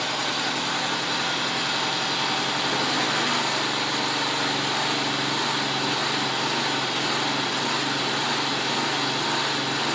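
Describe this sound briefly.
John Deere JX75 walk-behind mower's engine running steadily just after a choked cold start.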